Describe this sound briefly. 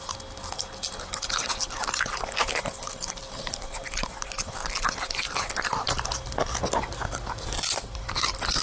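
A corgi biting and chewing hand-fed raw food and treats.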